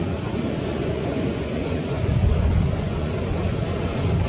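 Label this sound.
ocean surf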